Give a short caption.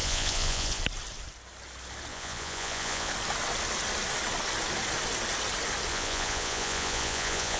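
A shallow rocky creek rushing right at the microphone, with pickup truck engines running as the trucks crawl through the water.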